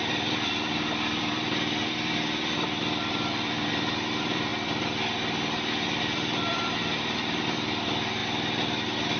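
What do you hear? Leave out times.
Large sawmill band saw and its drive running steadily with a constant hum, its blade turning without a clear cut.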